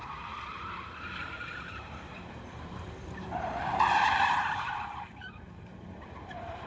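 A car's tyres squealing as it drifts. The screech swells loudest about three and a half seconds in, then fades.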